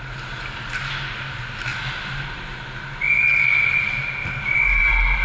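Ice hockey referee's whistle, two long steady blasts beginning about two and a half seconds in, stopping play after a scramble at the net, over the background noise of the rink.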